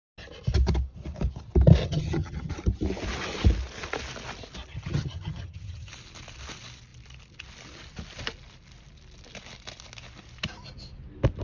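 Crinkling, rustling handling noise with scattered knocks, loudest in the first few seconds and quieter after that.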